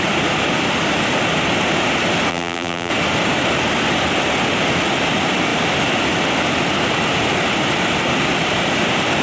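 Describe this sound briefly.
Waterfall cascading over several dark rock ledges, a loud, steady rush of falling white water.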